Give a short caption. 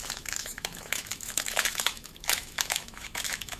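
Plastic snack-bar wrapper being torn and worked open by hand, crinkling and crackling in quick irregular bursts.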